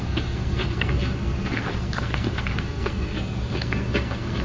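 Close-miked chewing of a mouthful of food with the mouth closed: soft, irregular small clicks and smacks.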